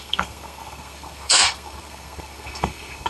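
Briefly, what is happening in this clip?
Aerosol spray-paint can sprayed in short hissing bursts, about six in all, with small clicks between them.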